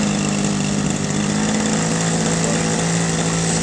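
The engine of a 106-inch Hangar 9 Piper Cub RC model airplane idling on the ground, its pitch easing a little lower about halfway through and then holding steady.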